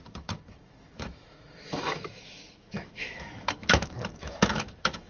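Sheet-metal chassis and circuit boards of an LCD monitor being handled and pried with a screwdriver: scattered metallic clicks and knocks, a scraping sound about one and a half seconds in, and two sharper knocks around three and a half seconds in.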